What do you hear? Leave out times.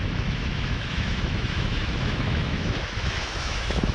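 Wind buffeting the microphone in a steady, rumbling rush, over a constant wash of water noise.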